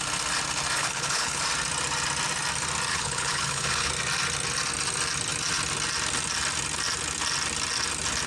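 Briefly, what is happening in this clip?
Model steam roller's small live-steam engine running steadily and driving a model drill press through a coiled-spring belt: a fast, even metallic clatter with a hiss over it.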